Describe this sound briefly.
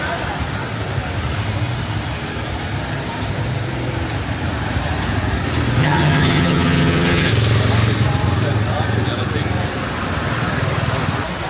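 Busy street traffic with the voices of passers-by; a motor vehicle passes close.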